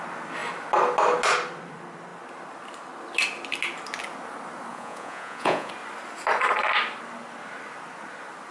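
An egg knocked three times against the rim of a ceramic bowl, then its shell pulled apart over the bowl with a few small clicks. Later a single click and a short rattle of clicks from a glass salt shaker and chopsticks being handled at the bowl.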